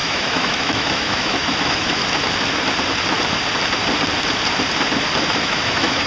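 Steady rain falling on the water of a creek, an even hiss broken by a few sharper drip ticks.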